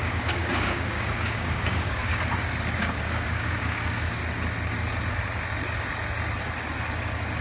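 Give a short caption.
Komatsu hydraulic excavator's diesel engine running steadily under load as the steel bucket digs and scrapes through rock and gravel, with rocks clattering now and then.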